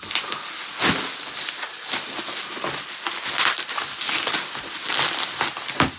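Plastic bubble wrap crinkling and crackling as it is pulled out of a package and handled, in irregular bursts that are loudest about midway and again about four and a half seconds in.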